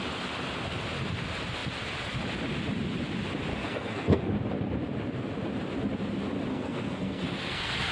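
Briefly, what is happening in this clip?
Heavy rain pouring steadily.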